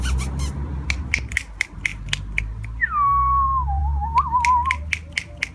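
Fingers snapping in a quick run, about four snaps a second, to draw puppies' attention. Midway the snaps pause for about two seconds while a high tone falls and then wavers.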